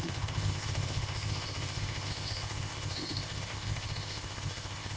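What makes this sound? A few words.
engine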